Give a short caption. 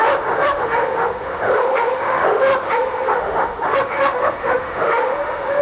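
Large guard dog of German Shepherd type, teeth bared, snarling and barking aggressively without a pause, with a steady growl under a rapid run of sharp barks.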